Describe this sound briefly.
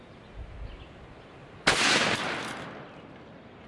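A single .308 rifle shot striking a steel padlock.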